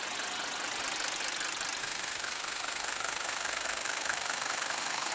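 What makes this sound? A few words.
diesel engine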